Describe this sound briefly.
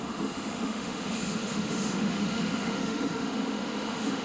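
Bilevel commuter train coaches rolling past on the rails in a steady rumble that slowly grows louder.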